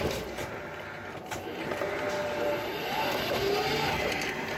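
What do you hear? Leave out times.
BT battery-electric reach truck working under joystick control: its motor whine rises and falls in pitch over a steady mechanical hum.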